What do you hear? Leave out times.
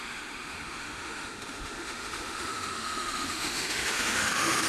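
Traxxas E-Maxx electric RC monster truck whining, its pitch rising and falling with speed, over the rumble of its tyres and the wagon's wheels rolling on asphalt as it tows a Radio Flyer wagon.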